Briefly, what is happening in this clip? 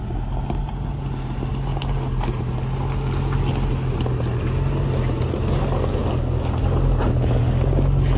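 Jeep Cherokee XJ's engine running at low speed as it crawls over a rocky trail, with stones clicking and crunching under the tyres. The engine grows steadily louder as the Jeep comes close.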